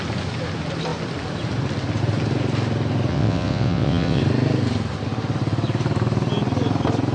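A motor engine running, a steady low drone that grows louder about one and a half seconds in.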